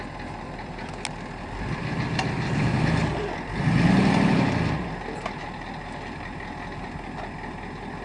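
Ford tow truck engine idling steadily. Its low note swells louder twice for about a second each, around one and a half and three and a half seconds in. Two sharp clicks come, one early and one near the end.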